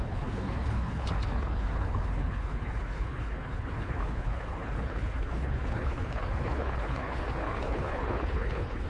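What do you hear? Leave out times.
Steady wind rumble on a bicycle-mounted action camera's microphone while riding, mixed with road traffic noise.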